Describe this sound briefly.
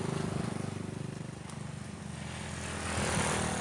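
Motorcycle engine running as it passes by, fading away.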